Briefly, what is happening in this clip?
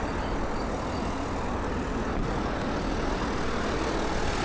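Audi A8 D3 3.0 TDI V6 diesel idling with outdoor traffic noise around it while its air suspension raises the body to lift height.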